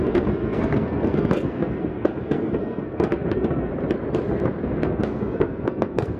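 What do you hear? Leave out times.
Many fireworks going off across a town at once, blending into a continuous rumble of overlapping bangs with frequent sharp cracks.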